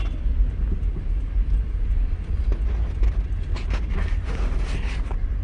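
Steady low rumble of a car's engine and road noise heard from inside the cabin while driving slowly in traffic.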